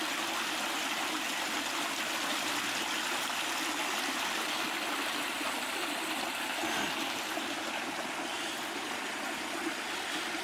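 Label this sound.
flowing water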